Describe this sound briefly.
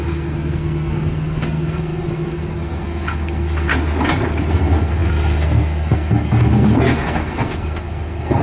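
Small tracked excavator's diesel engine running at a steady pitch.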